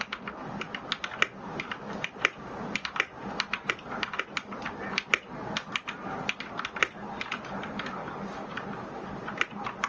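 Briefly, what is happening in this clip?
Typing on an RK71 mechanical keyboard: a fast, uneven, continuous stream of key clacks.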